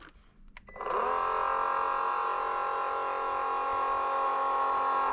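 Electric oil transfer pump switched on about a second in, then running steadily with a whine as it pumps oil from a bucket through a long hose into the bulldozer's oil fill. Its pitch dips slightly near the end.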